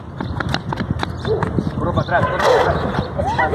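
Quick running footsteps of children in sneakers slapping on a concrete court, about six sharp steps a second. Voices break in about halfway through.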